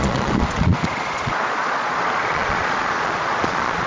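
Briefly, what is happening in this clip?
Steady outdoor wind noise.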